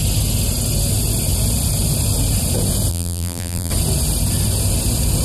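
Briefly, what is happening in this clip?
Steady outdoor insect chorus, a continuous high buzzing hiss, over a low background rumble.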